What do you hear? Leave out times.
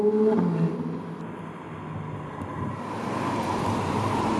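Porsche 911 GT3 flat-six accelerating hard.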